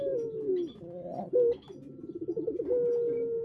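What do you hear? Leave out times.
Ringneck (Barbary) doves cooing over and over.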